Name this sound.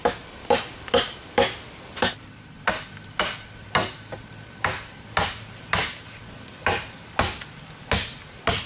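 chopping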